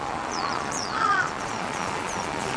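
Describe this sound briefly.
Crows cawing in runs of short, repeated calls.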